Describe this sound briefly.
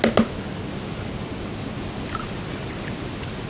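Hard plastic gold pans knocking against each other and the tub while being handled.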